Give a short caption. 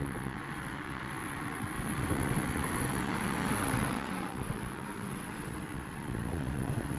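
Iveco Daily fire engine driving past without its siren.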